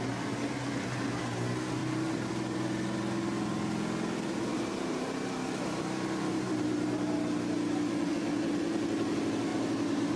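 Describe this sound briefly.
Wooden noria waterwheel turning on its wooden axle and groaning.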